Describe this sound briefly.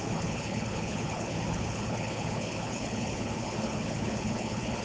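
A machine running steadily: an even, unbroken drone with a low hum.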